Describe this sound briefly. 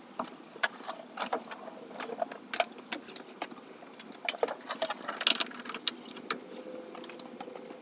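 Scattered small clicks, taps and rustles of a glass sheet and a sheet of paper being handled, lifted and set down at irregular moments throughout.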